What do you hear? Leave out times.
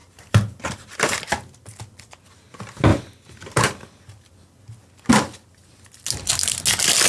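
Trading-card packs and their cardboard box handled at close range: scattered rustles and taps as the packs come out of the box.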